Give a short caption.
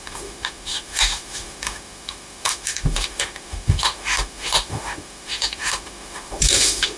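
LEGO bricks and Technic parts being handled and snapped together: irregular plastic clicks, snaps and short scraping rustles with brief pauses between them.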